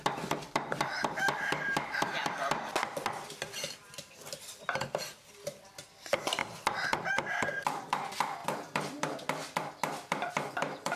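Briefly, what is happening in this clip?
Cleaver chopping and mincing meat on a thick wooden chopping block.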